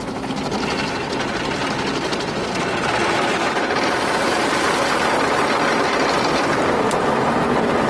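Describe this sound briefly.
Automatic car wash heard from inside the car: water spray and brushes sweeping over the body and windscreen.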